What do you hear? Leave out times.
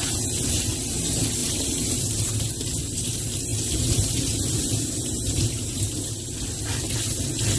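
Plastic vacuum-cleaner part being scrubbed with a bristle brush and knocked about in a stainless steel sink, with scattered knocks.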